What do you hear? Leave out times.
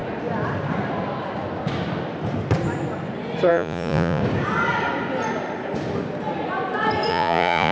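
Volleyball gym ambience.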